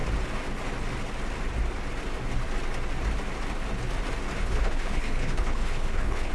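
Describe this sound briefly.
Heavy rain beating on a car, heard from inside the cabin, over a steady low rumble from the car.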